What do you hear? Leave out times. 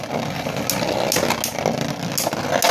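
Two Beyblade Burst spinning tops, one a Master Diabolos spinning left, whirring and scraping in a plastic stadium.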